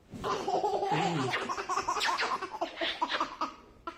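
A young child laughing in short, repeated bursts that start about half a second in and die away near the end.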